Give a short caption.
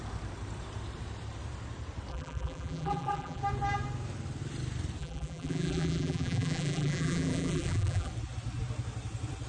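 Street traffic with a steady low rumble.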